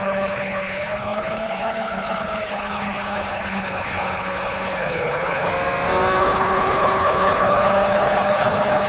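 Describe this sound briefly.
FPV quadcopter's brushless motors and propellers whining.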